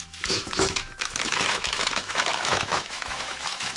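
A mailed package being opened by hand, its wrapping rustling and crinkling in irregular bursts.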